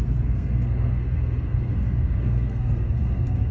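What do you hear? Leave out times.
Nozomi Shinkansen bullet train heard from inside the passenger cabin: a steady, loud low rumble of running noise.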